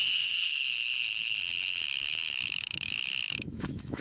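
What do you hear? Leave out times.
Drag of an Abu Cardinal 6 spinning reel buzzing as a fish pulls line off the spool.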